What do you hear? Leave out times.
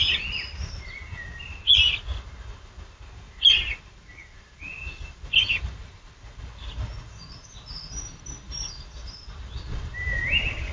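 A nestling bird calling for its parent.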